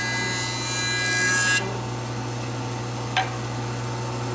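Jointer running as a glued-up wooden blank is fed edge-down over its cutterhead: a steady motor hum with the noise of the knives cutting wood over it, the cutting stopping about one and a half seconds in.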